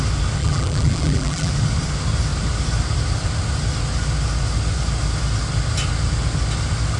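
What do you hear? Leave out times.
Steady low rumble of a four-engine jet airliner at cruising altitude, heard from the ground far below.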